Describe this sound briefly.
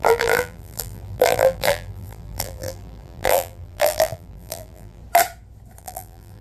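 Orange ribbed plastic pop tube toy being bent and stretched in latex-gloved hands, its corrugated segments snapping in quick clusters of sharp crackling pops.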